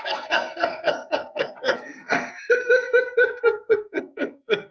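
Two men laughing hard together, a fast run of laughs that thins out and fades near the end.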